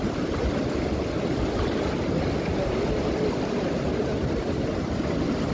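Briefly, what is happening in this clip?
Fast mountain river rushing through whitewater rapids, a steady roar of moving water, with low rumbles of wind on the microphone.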